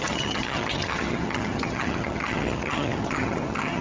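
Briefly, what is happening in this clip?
Tennis rally on a hard court: rackets striking the ball and the ball bouncing, sharp pops at irregular intervals, mixed with short voice sounds. Later on, a run of lighter, evenly spaced ticks.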